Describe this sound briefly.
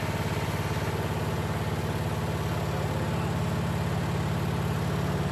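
Briggs & Stratton rear engine of a Jacobsen Homelite ride-on lawn tractor running steadily.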